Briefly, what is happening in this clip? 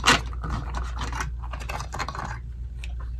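Handling noises as a bottle of wood finish is readied and put to a cloth.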